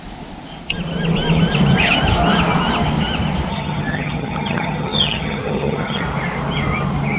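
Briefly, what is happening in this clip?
Several birds calling faintly and on and off, short chirps and quick down-slurred whistles, over a soft low hum.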